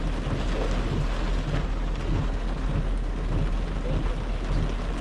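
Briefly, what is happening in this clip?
Heavy rain falling on a car's roof and windshield, heard from inside the cabin as a steady hiss, over a low steady rumble from the moving car.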